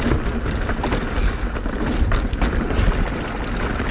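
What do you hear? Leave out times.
Mountain bike rolling over a rough, stony trail: a steady rumble of tyres on rock with frequent small rattles and knocks from the bike, and wind buffeting the body-mounted camera's microphone.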